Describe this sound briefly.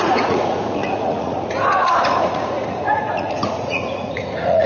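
Badminton rallies in a large indoor hall: repeated sharp racket strikes on the shuttlecock, mixed with players' voices and calls, all echoing off the hall.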